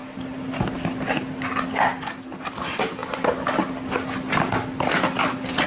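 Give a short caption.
Cardboard product box being handled and opened by hand.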